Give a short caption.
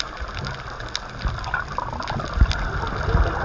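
Scuba diver breathing through a regulator underwater.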